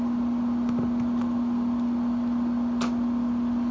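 A steady low hum at one unchanging pitch, with a faint click about three seconds in.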